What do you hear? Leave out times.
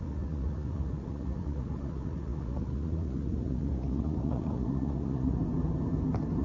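Steady drone of an airliner's jet engines and rushing airflow, heard inside the passenger cabin in flight.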